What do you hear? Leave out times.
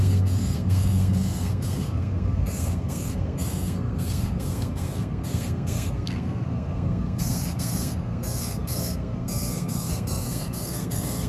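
Aerosol spray-paint can hissing in short bursts as red colour coat is laid over a primed pressed-steel toy truck cab.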